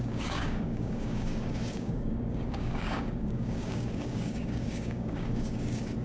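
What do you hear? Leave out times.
Hands squeezing and scooping a pile of crumbled glitter bath bomb powder.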